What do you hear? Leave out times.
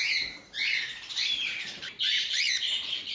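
A flock of budgerigars chattering and warbling continuously in rapid, overlapping chirps.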